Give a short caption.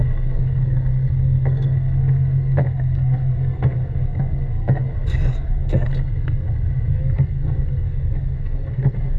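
Car driving on a snow-covered road, heard from inside the cabin: a steady low rumble of engine and tyres.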